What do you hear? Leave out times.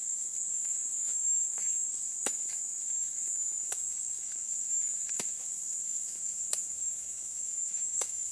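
Crickets trilling steadily in one continuous high-pitched band.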